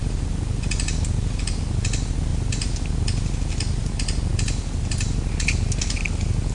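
Airsoft fire: a string of sharp, irregular clicks, about two or three a second, starting about a second in and thinning out near the end, over a low steady rumble.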